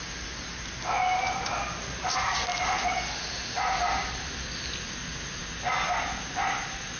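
A dog barking in short bursts, about five times with pauses between.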